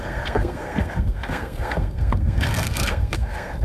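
Wind rumbling on the microphone and water against a small fishing boat's hull, with scattered knocks and clicks and a short hiss about two-thirds of the way through.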